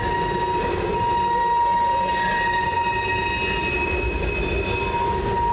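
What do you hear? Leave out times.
Wheels of loaded coal gondola cars squealing as the train rolls across a steel deck girder bridge: several steady high tones at once over a low rumble.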